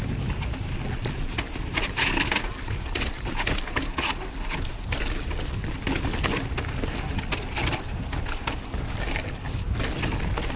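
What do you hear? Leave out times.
Mountain bike riding down rocky dirt singletrack: steady wind rush on the microphone, with the tyres crunching over dirt and rock and frequent short clatters and rattles from the bike jolting over bumps.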